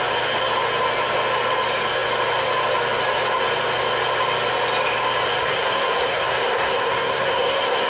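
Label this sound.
lathe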